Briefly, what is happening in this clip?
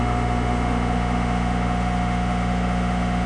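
Steady electrical mains hum, with a thin higher steady tone above the low drone.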